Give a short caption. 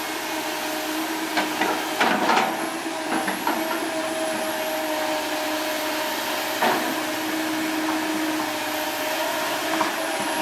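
Komatsu PC160LC crawler excavator's diesel engine and hydraulics running with a steady hum and a thin high whine. Over it come irregular thuds and scrapes as the bucket drags and drops loose soil into a pipe trench.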